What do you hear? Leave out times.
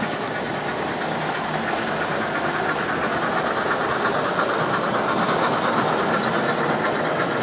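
O gauge model express train hauled by an A4 streamlined locomotive running past, its wheels rattling on the track.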